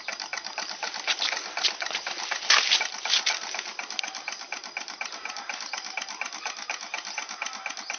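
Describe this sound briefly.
Small homemade Stirling engine with a soft-drink-can displacer running, its crank and linkage giving a rapid, even mechanical clatter.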